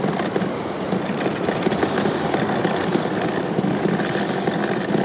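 Daiwa Millionaire multiplier reel being wound by hand: a continuous fast rattle of the gears and spool with many small clicks.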